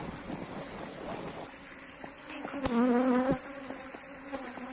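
Honeybees from an agitated swarm buzzing around, chasing the beekeepers. About three seconds in, one bee buzzes much louder for about half a second, its pitch wavering, as it passes close by.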